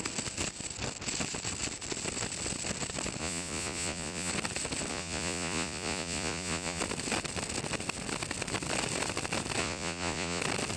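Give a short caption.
Onboard sound of a Caterham Roadsport race car at speed: its engine running hard under loud, steady wind rush on the open car's camera microphone.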